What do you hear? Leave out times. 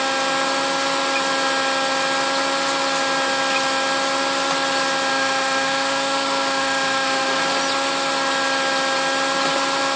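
Small tabletop egg incubator running: a steady electric hum from its fan motor, several even tones held at a constant pitch.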